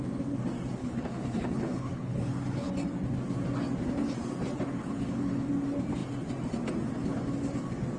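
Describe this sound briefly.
Hydraulic excavator's diesel engine running steadily under working load, its note swelling and easing slightly as the hydraulics work, with a few short knocks.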